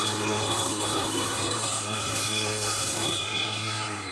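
Ryobi RROS18C 18 V brushless random orbital sander running steadily, its sanding pad rubbing on wood. Near the end it is switched off and the pad brake winds it down quickly in a falling whine.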